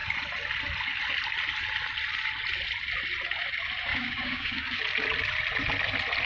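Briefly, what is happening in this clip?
Water poured steadily from a bucket through a cloth hose into a diesel water pump's suction pipe, with some gurgling: the pump is being primed before starting.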